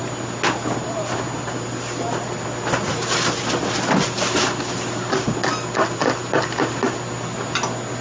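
Popcorn kernels heating in oil in a pot, with a faint sizzle, then five sharp clicks in quick succession about five and a half seconds in.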